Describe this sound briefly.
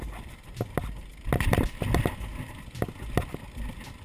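Mountain bike rattling fast down a steep dirt-and-rock trail: sharp, irregular knocks and clatter as it hits bumps and roots, over a low rumble of the tyres on the ground.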